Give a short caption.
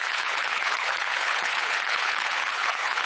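Theatre audience applauding: dense, steady clapping from a large crowd.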